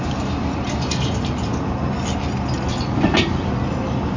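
Fuel dripping from a John Deere 5405's fuel filter into an iron pan below as the filter bowl is taken off, with light clinks and a sharper knock about three seconds in.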